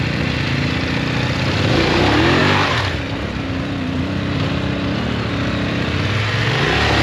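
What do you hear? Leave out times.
Motorcycle engine under way, its pitch rising under throttle and dropping back again and again as the rider accelerates and changes gear.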